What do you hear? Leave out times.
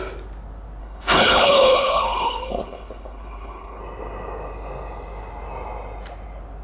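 A person doing a forced vital capacity manoeuvre into a spirometer.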